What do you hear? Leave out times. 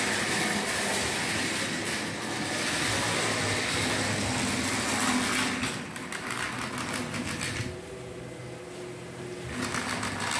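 Model railway train running along its track.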